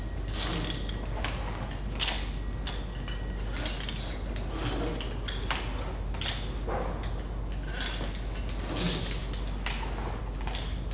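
Metal karabiners and rope-access hardware clinking and clicking irregularly as lanyards and devices are handled and clipped to overhead anchors.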